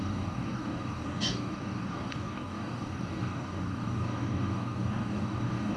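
Steady low hum of a Dover hydraulic elevator cab travelling upward, heard from inside the cab. A brief high ping comes about a second in and a sharp click about a second later.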